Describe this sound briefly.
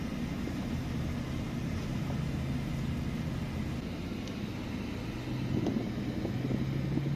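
Car engine running steadily at driving speed, a low hum over road and tyre rumble, heard from inside the cabin.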